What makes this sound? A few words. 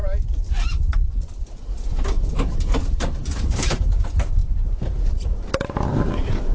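wind noise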